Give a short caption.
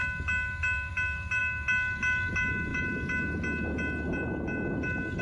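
Railroad grade-crossing bell ringing steadily over the low rumble of an approaching freight train.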